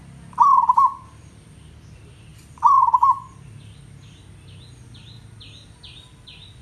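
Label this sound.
dove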